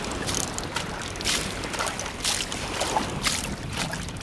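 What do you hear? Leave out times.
Water sloshing and splashing in a plastic tub as a board is pushed back and forth by hand to make waves.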